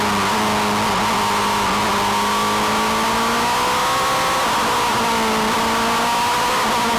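Single-seater race car's engine running hard under way, heard onboard from the cockpit; its pitch holds high and dips briefly and recovers several times, with wind and road noise underneath.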